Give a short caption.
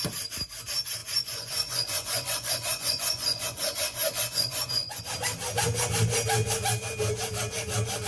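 Hacksaw with an 18 TPI Sandflex blade cutting by hand through the thick cast aluminium between two cylinders of a Kawasaki Z1 cylinder head, in steady back-and-forth strokes. The sound of the sawing changes abruptly several times.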